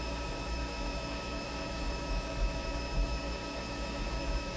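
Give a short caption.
CNC vertical milling machine drilling brass parts with a small drill at 3250 RPM in a deep-hole pecking cycle, under coolant. The spindle gives a steady multi-tone whine over a low running rumble, with occasional light clicks and a few faint, short high whirs.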